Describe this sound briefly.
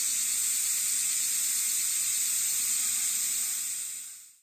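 A distant chorus of higurashi (evening cicadas) calling steadily in a high, hissing drone.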